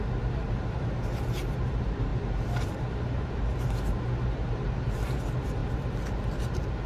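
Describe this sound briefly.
Magic.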